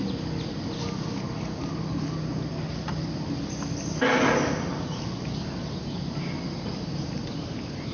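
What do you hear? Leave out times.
Steady outdoor ambience with a faint, even insect drone and a low hum.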